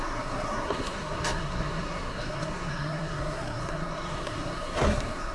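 An SUV idling with a steady low hum, then a car door slamming shut about four and a half seconds in, the loudest sound.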